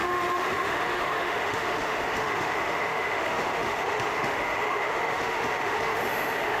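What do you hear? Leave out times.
Rohtak–Rewari dual-fuel CNG/diesel DEMU passenger train rolling past at close range.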